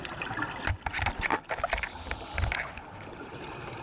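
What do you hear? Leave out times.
Scuba diver breathing through a regulator underwater.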